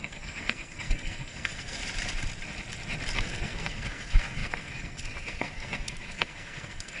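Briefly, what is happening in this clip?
Mountain bike ridden fast down a dirt forest trail: the tyres rolling and the bike rattling.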